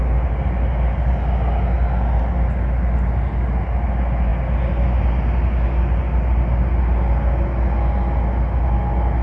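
Diesel-electric locomotives, an EMD SD70 and an SD70M-2, running with a steady low rumble. Faint high tones come and go over it.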